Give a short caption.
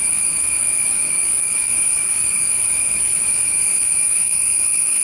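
Insects calling in a steady chorus, a continuous high-pitched shrill that slowly grows louder.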